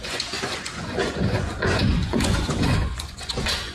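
Ratchet wrench clicking in short irregular runs as the 17 mm brake caliper bracket bolts are backed out.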